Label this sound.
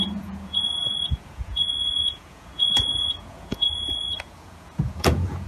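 washing machine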